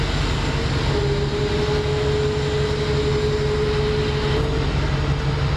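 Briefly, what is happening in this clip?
A tow truck's engine runs steadily while driving, heard from the cab.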